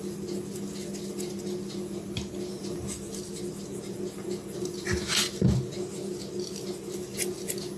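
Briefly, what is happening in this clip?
Dishes and a baking tray being handled: a few sharp knocks and clicks over a steady low hum.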